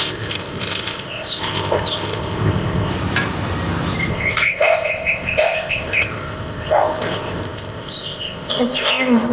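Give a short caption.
Outdoor ambience of insects buzzing.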